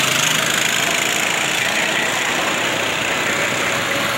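Go-kart engines running on the track, a steady drone that slowly fades.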